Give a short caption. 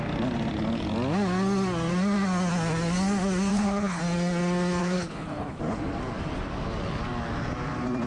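Yamaha YZ125 two-stroke single-cylinder dirt bike engine, heard from on board, revving hard and falling away again and again as the rider works the throttle around a motocross track, with short off-throttle dips between the pulls.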